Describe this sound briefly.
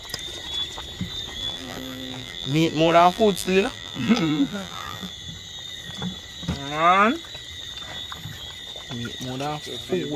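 A steady, high-pitched night chorus of calling insects and frogs, with voices talking in snatches over it.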